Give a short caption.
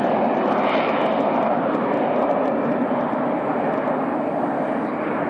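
Red Arrows' BAE Hawk T1 jets flying a display pass.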